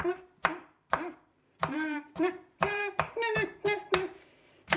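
Kitchen knife chopping tomatoes on a wooden cutting board: about ten uneven strokes, roughly two a second, each followed by a brief pitched tone.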